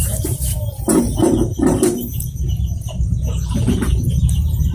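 Light metal clinks and scrapes as a chopper machine's steel blade assembly is slid back onto its drive shaft by hand, a few short knocks about a second to one and a half seconds in, over a low steady hum.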